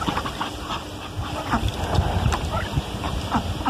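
Ducks making short, soft calls several times, faint and spread out.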